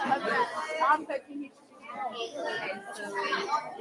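Children's voices chattering, with no clear words, and a brief lull about halfway through.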